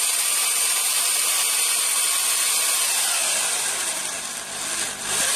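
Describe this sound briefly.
Electric drill boring pin holes through the steel axle and hex coupling of a rotary tiller. It runs steadily with its pitch sagging and rising as the bit bites.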